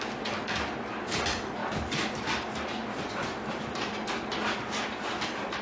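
A dog's claws clicking and scrabbling on a plywood floor as it moves about and jumps up, giving irregular sharp clicks and scuffs, several a second.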